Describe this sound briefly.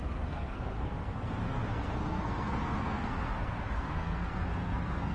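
Road traffic on a city street: cars passing, with a steady low rumble.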